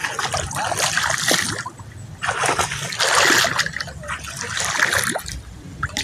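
Water splashing and sloshing in uneven bursts as people wade through a shallow river, legs stirring the water.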